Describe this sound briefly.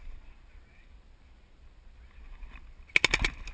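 Wind rumbling on the camera microphone, with scattered knocks and pops and faint distant voices.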